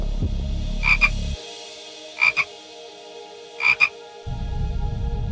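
Tree frog calling: four short double-pulsed croaks about a second and a half apart. A low background rumble drops out after the second croak and comes back near the end.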